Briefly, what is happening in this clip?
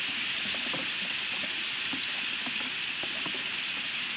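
Hail falling on the nest and surrounding branches: a dense, steady patter of small hard ticks over a continuous hiss of the storm.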